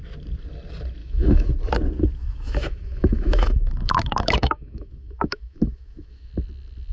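Muffled water sloshing and gurgling around a submerged action camera, with a steady low rumble and irregular crackling splashes that are busiest around the middle.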